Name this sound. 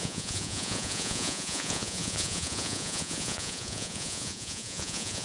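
fabric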